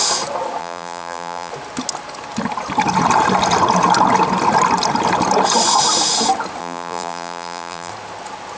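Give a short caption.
Scuba diver breathing through a regulator underwater.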